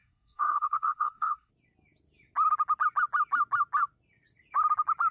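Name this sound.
zebra dove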